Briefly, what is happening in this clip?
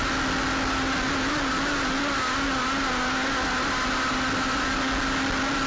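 Radio-controlled jersey skiff's motor running steadily at speed, heard from on board with water rushing past the hull.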